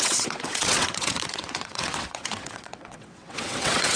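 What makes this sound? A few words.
tortilla chips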